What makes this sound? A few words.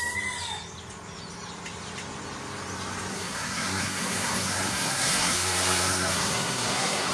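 rooster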